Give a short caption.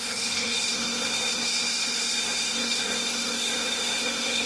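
Milwaukee cordless drill with a small bit drilling a first pilot hole through the modem's panel.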